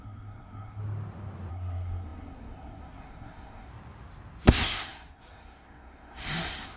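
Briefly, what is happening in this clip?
A heavy stack of sandbags lifted in a deadlift and dropped onto concrete.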